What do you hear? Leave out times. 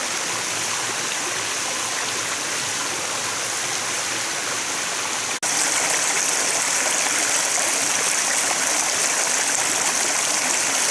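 Shallow rocky stream running over stones, a steady rush of water.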